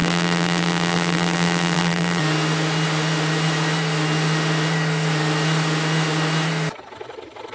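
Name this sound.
spokeshave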